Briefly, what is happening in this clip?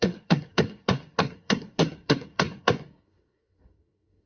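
Hammering on the treehouse's wooden board wall.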